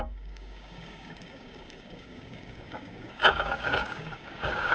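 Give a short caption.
Underwater recording through a camera housing.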